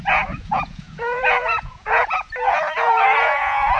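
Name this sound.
beagle pack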